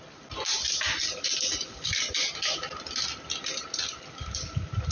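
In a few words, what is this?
cooking pot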